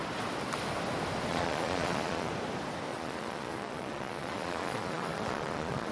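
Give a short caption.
Water splashing and rushing against the hull of a Hobie Outback pedal kayak as it moves across choppy water, with wind buffeting the microphone.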